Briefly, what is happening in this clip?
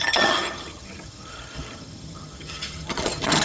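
Steel locking pliers being handled.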